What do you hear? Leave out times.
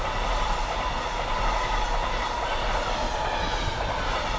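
Container freight train rolling past at close range behind an electric locomotive, its wagon wheels clattering over the rails with a steady high ringing whine over the noise.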